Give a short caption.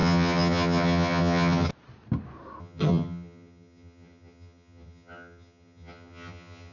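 Steady rasping scrape of a sharpening stone worked back and forth along a stainless steel knife edge on a guided sharpening system.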